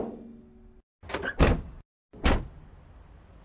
Peugeot 206 - Door Closing Ext
vehicle, peugeot, car, 207